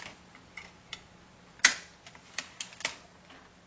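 Small plastic clicks and knocks as a CD is pressed onto the spindle of a ThinkPad laptop's slide-out optical drive tray and the tray is pushed shut. There are about seven sharp, separate clicks, the loudest a little under two seconds in.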